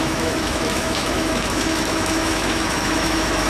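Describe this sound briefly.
Steady rain falling on and around a station platform while KiwiRail AK passenger carriages roll slowly past, with a steady hum from the train.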